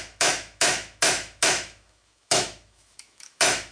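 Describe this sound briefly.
Small hammer tapping a metal lock plate into a wooden window-vent frame, driving its spikes into the wood. A few light taps.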